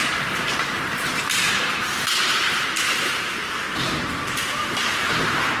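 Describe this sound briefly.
Ice hockey play: several sharp clacks of sticks on the puck.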